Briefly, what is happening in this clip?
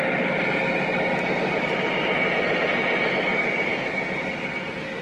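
Model freight train running past on its track.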